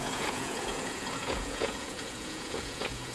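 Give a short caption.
Quarter-scale model streetcar rolling on steel track. Its wheels rumble and clack over the rails.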